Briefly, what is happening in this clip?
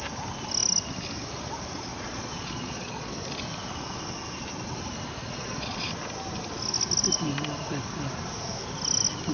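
Steady, high-pitched drone of insects in tropical forest.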